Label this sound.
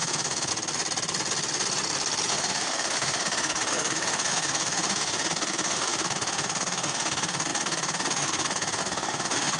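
wire stripper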